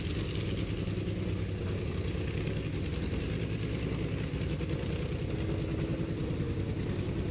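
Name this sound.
race car engine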